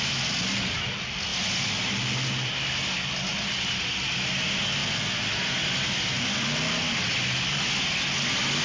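Several demolition derby cars' engines running and revving together, a loud steady din with the engine pitch rising and falling more in the last few seconds.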